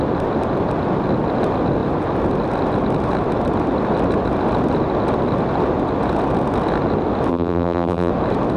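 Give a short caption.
Steady wind rush buffeting the camera microphone at speed on a fast downhill descent, an even roar that holds constant throughout.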